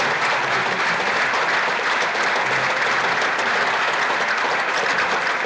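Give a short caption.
Audience applauding.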